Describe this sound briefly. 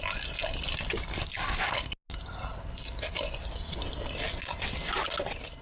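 Close-miked eating sounds: wet chewing, smacking and biting of sauce-covered fries, with some crunchy bites.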